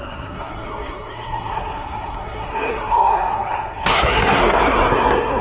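A single blank round fired from a 105 mm L118 light gun during a royal gun salute. About three and a half seconds in there is one sharp report, followed by a long rolling echo that dies away over a second or two.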